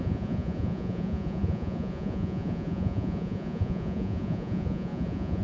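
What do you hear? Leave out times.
Steady airliner cabin noise: the constant drone of the engines and rushing air, heavy in the low end, heard from a window seat in flight.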